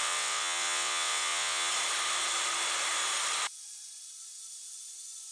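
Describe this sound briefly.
ES산업 DC1004S dry core drill with a 65 mm dry diamond core bit cutting into a concrete curb stone, its motor running under load with the grinding of the bit against the stone.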